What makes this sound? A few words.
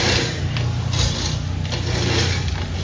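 reel mower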